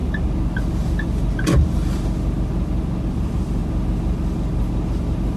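Inside a stationary car: steady low hum of the idling engine, with a turn-signal indicator ticking about two and a half times a second. About one and a half seconds in there is a single sharp knock, and the ticking stops with it.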